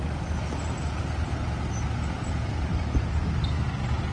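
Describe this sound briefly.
Steady outdoor background noise: a continuous low rumble with a fainter hiss above it, with no distinct events.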